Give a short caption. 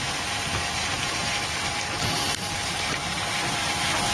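Steam locomotive 30777 Sir Lamiel, a Southern Railway N15 King Arthur class 4-6-0, passing close by with a hiss of steam. The hiss grows steadily louder as the engine comes near.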